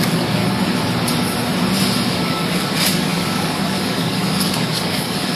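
Steady low background hum of a supermarket, with a metal shopping cart being pushed along over the floor and a few faint clicks.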